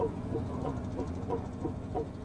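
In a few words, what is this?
tractor engine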